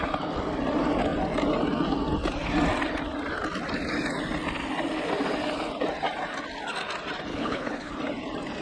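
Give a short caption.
Riding noise of a Giant Reign E+ e-mountain bike on a dirt and gravel trail: tyres rolling over the ground, frequent small knocks and rattles from the bike over bumps, and wind on the microphone. A steady hum from the Yamaha-based drive motor runs underneath, swelling and fading with the pedalling.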